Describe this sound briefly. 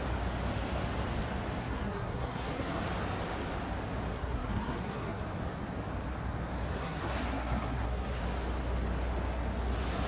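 Wind gusting over the microphone, with the wash of waves and a steady low rumble underneath.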